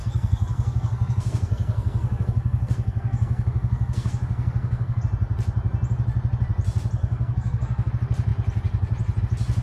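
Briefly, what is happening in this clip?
ATV engine idling steadily, a low even hum that does not change.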